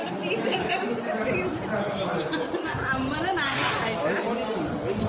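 Several people talking over one another: lively overlapping chatter of voices.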